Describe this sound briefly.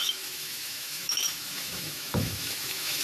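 Grated carrots and onions frying in oil in a nonstick pan, stirred with a spatula.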